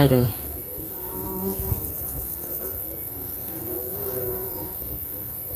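Flying insects buzzing around flowers, a faint hum that slowly rises and falls in pitch as they move about.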